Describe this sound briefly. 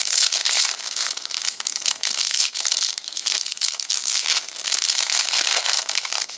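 A trading-card pack's wrapper being torn open by hand.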